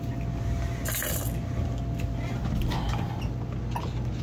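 A short clinking rattle about a second in, with a few faint clicks later, over a steady low hum: a baby handling the plastic toy tray of a baby walker.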